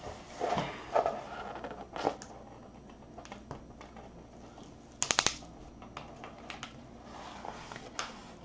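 Plastic release film on a diamond painting canvas crinkling and rustling as it is lifted and handled, with a quick run of four or five sharp crackles about five seconds in.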